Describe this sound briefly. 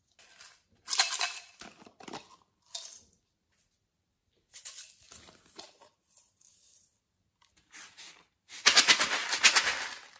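Loose sequins and glitter rattling in small plastic cups as the cups are opened and handled over a glass dish, in several short bursts.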